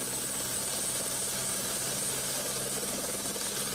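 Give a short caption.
Single-engine turbine helicopter running on the ground with its main rotor turning: a steady, loud rotor and engine noise with a thin, high turbine whine over it.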